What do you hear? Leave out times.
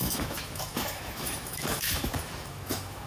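A tabby cat playing with a string toy, its paws landing and skittering on a wooden floor and bedding. These come as irregular knocks and scuffs.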